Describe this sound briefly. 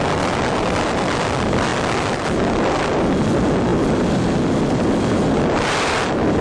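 Steady loud rush of airflow buffeting the onboard microphone of an FPV model plane gliding with its motor off, with a few brief hissy swells.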